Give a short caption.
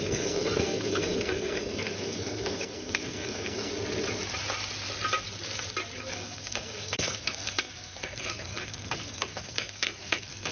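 Metal ladle stirring and scraping shredded cabbage and egg in hot oil in a black wok: steady sizzling with many quick scrapes and taps of the ladle on the pan.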